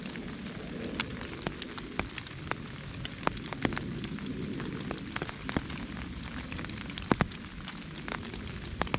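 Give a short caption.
Rain pattering on an umbrella: a steady patter with many sharp, louder drop hits at irregular moments.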